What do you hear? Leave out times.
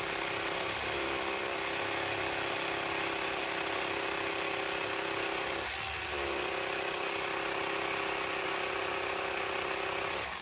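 Bosch and Makita corded rotary hammers hammer-drilling into concrete blocks.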